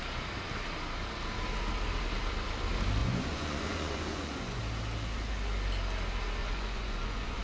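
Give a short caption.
Steady low drone of a car's engine and tyres, heard from inside the moving car.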